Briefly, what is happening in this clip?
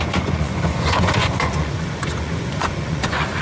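Airliner cabin at the gate during boarding.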